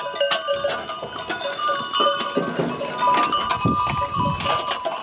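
Many livestock bells on sheep and goats clanking and jangling together as the flock crowds in to its feed, with some bleating about two-thirds of the way through.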